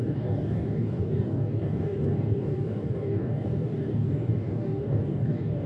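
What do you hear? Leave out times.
Cabin noise of a Boeing 777 climbing out after take-off: a steady, loud rumble of its GE90 turbofan engines, heard from inside the cabin, with faint steady whining tones above it.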